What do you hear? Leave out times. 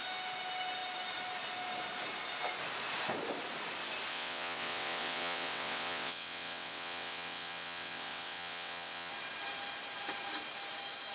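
Sawmill machinery running.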